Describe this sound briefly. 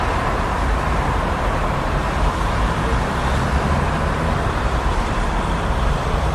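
Dense road traffic: a steady wash of engine and tyre noise from many passing cars with a deep rumble underneath.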